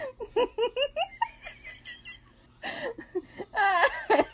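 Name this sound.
laughter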